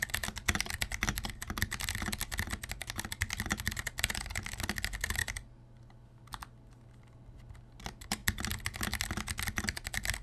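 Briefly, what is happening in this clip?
Continuous fast typing on an NK65 mechanical keyboard with Kailh BOX Mute Jade switches, a silent clicky switch giving a muted click on each keystroke.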